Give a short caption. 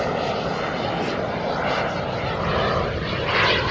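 Radio-controlled model jet flying past.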